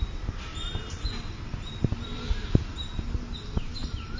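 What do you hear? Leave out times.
Early-morning birdsong.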